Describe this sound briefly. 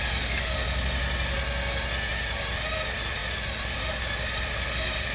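Truck engines running steadily as a tracked recovery pickup tows a stuck Chevrolet Colorado backward through deep snow on a strap.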